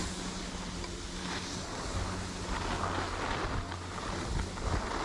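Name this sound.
skis on snow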